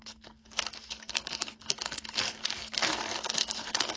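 Thin clear plastic bag crinkling and crackling as it is handled and cut open with small scissors. The crinkling grows busier about halfway through.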